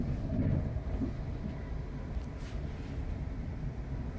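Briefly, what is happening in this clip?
Cabin running noise of a Class 350 Desiro electric multiple unit in motion: a steady low rumble from wheels on rail, with a few heavier thumps and a couple of sharp clicks along the way.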